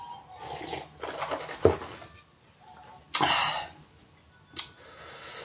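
Eating and drinking sounds: a sip from a plastic cup and swallowing, then irregular chewing and mouth noises, with a sharp click about one and a half seconds in and a short, louder hiss about three seconds in.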